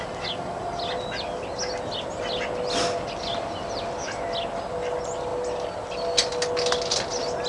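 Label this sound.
duck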